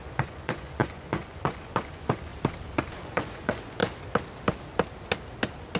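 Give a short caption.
Stone axe chopping at the base of a hazel sapling.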